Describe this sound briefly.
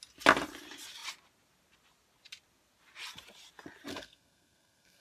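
A We R Memory Keepers Sew Easy hand stitching tool is pushed across paper.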